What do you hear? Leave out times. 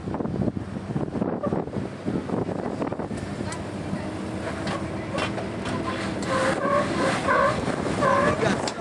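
Jeep Wrangler TJ engine running at a low crawl as the Jeep noses down a sandstone ledge, with scattered knocks and crunches of the tyres and body on the rock.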